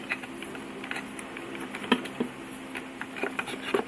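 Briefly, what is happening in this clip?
Electrical tape being pulled from the roll and wrapped around a twisted wire splice: irregular small crackles and clicks, with a steady low hum underneath.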